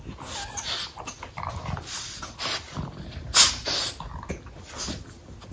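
Two Boston terriers making faint breathing and mouth sounds at close range as one noses and mouths at the other with a rubber toy. Scattered soft clicks and rustles run through it, with one sharper click about three seconds in.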